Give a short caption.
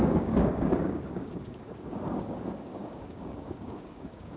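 Thunderstorm: steady rain fading in from silence.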